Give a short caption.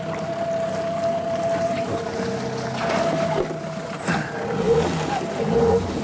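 A boat motor running with a steady, even hum.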